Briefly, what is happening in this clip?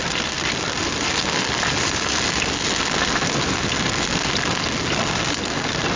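Rain falling in a steady, even hiss.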